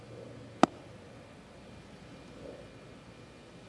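A single sharp slap about a second in: a 60-degree sand wedge striking the bunker sand just behind the ball in a short splash shot, the sole of the club slapping the sand and cutting across it.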